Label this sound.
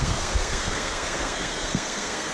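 stream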